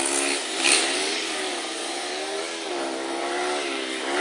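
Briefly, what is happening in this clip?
Small single-cylinder four-stroke Honda XR80 dirt bike engines revving, the pitch rising and falling over and over as the bikes accelerate and shift.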